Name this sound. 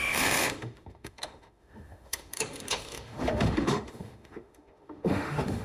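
cordless drill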